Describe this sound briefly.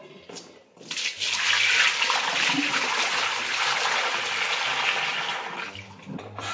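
Kitchen tap running into a stainless steel sink as tie-dyed fabric is rinsed under the stream.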